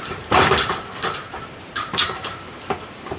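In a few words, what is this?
birdcage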